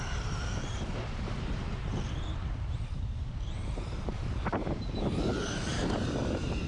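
Small brushless electric RC car driving on asphalt, its motor whine gliding up and down in pitch as it speeds up and eases off, over a steady low rumble.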